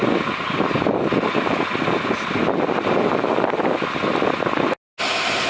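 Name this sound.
fire engine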